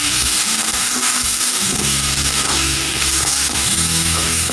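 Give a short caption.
Mee sua wheat noodles, carrots and shiitake mushrooms sizzling in hot oil in a pan as they are stir-fried with a wooden spatula.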